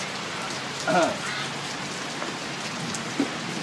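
Steady rain falling, an even hiss of drops with no break.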